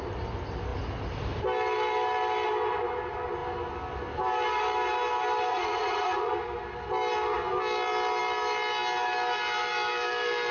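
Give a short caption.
Amtrak locomotive's air horn sounding a series of long chord blasts for the grade crossing, about six in all.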